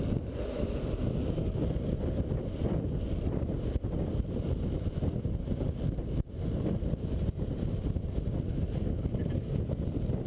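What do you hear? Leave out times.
Wind buffeting the microphone of a camera on a mountain bike running fast down a tarmac lane.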